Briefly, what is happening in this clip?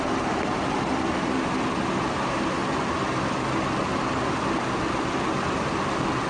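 Steady background noise: an even hiss with a low hum under it.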